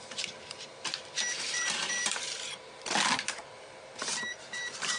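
Sublimation transfer paper rustling and crinkling as the hot aluminum clock blank is peeled off it and lifted from the vacuum press, with scattered light clicks and one louder crinkle about three seconds in.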